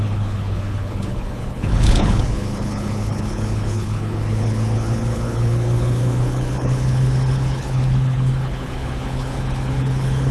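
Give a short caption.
Seat Leon race car's engine running under steady load, its pitch drifting slowly upward.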